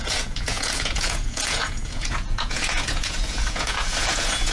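Rose-print wrapping crinkling and tearing in irregular rustles as a package is opened by hand.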